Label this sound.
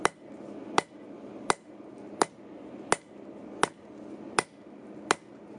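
hammer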